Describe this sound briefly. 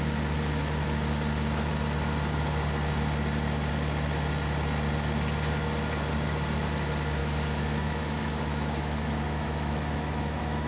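Steady engine drone of a horizontal directional drilling rig's power unit driving the pit drill during the pipe return, even in level throughout.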